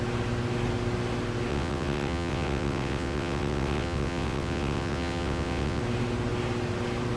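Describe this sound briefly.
Pottery wheel motor running with a steady hum over a soft hiss.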